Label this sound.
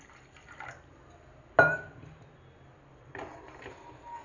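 pouring water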